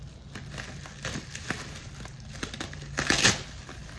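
Crinkling of wrapping or packaging being handled: scattered rustles, with one louder crinkle about three seconds in.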